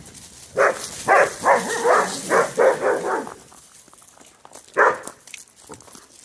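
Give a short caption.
Dog barking: a quick run of about seven barks.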